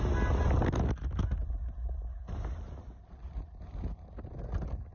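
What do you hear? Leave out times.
Vehicle driving.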